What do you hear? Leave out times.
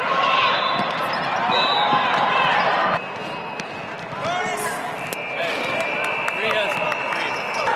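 Basketball game in play in a large gym: a ball dribbling and bouncing on the hardwood floor amid the voices of players and spectators, with a few short high-pitched tones.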